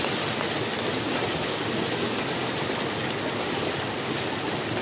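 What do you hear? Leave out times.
A couple of knife taps on a plastic cutting board.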